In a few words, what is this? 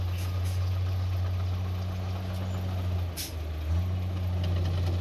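diesel engine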